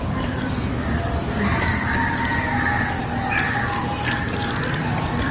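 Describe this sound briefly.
Close-up chewing and mouth smacking of luchi, puffed deep-fried flatbread, with fingers tearing pieces off on a steel plate. Faint chirps sound in the background.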